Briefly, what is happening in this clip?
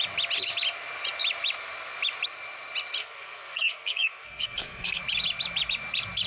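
Several young chicks peeping, many short high chirps in rapid succession.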